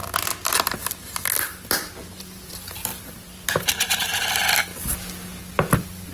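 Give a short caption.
Thin clear plastic lid being pried off a plastic slime tub.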